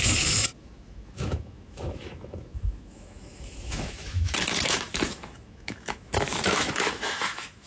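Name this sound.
oats mixing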